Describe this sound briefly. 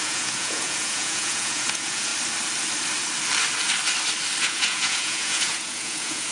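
Meat and kimchi sizzling in a stainless steel pan as a spatula stirs them.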